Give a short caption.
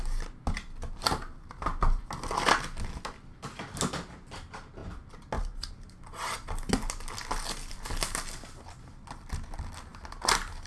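Trading-card box and foil packs being opened by hand: irregular crinkling and tearing of wrappers, with sharp rustles and a few soft knocks as the box and packs are handled.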